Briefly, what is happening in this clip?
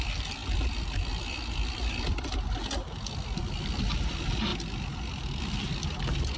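Cervelo Aspero gravel bike on 47c tyres rolling fast over a dirt singletrack: a steady rushing and rumbling of tyres on dirt, with a few sharp rattles and knocks from the bike.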